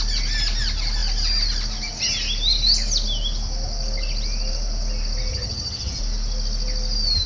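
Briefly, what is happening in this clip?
Wild birds calling from the trees.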